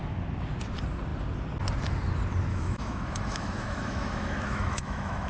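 Road traffic passing on an adjacent road: a steady rumble, with tyre and engine noise swelling over a few seconds and then dropping away. A few sharp clicks are heard over it.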